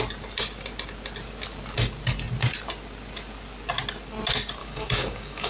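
Irregular light clicks and taps of hands handling the plastic underside of an Acer Aspire 5520G laptop: a scattering of sharp clicks at uneven intervals.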